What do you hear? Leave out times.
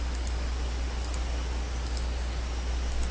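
Scattered clicks of a computer mouse and keyboard.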